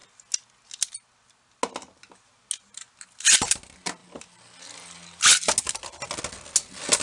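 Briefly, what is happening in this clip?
Two metal Beyblades, Lightning L-Drago 100HF and Poison Serpent SW145SD, spinning and clashing in a plastic Zero-G stadium: repeated sharp metallic clacks of collisions.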